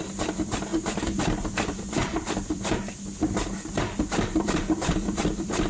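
Peeled raw potato pushed back and forth across a plastic mandoline slicer's blade, cutting thin chip slices: a quick, even rhythm of scraping strokes, about three a second.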